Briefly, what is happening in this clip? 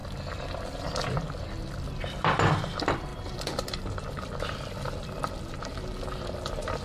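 Metal ladle stirring and scooping tom yum soup simmering in a stainless steel pot, with liquid pouring back off the ladle. A sharp metal clank.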